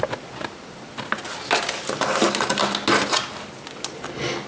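Close handling of a small paper leaflet and a plastic toy figure: a quick run of crisp crinkles and clicks between about one and three and a half seconds in, with lighter rustles around them.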